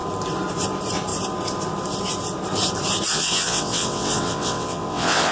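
Hands picking up subway tiles from a loose stack, the tiles scraping and clicking against one another, busiest about three seconds in and again near the end.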